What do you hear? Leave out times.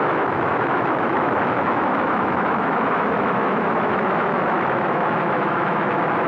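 Titan II rocket at liftoff, its twin-chamber first-stage engine running: a steady, unbroken rush of noise that holds one level throughout.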